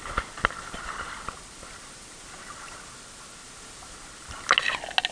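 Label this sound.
camera handling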